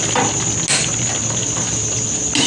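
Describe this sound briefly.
A metal ladle knocking against an aluminium pan of simmering soup as it is stirred.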